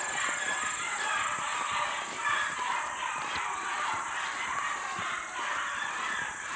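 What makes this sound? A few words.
beagle pack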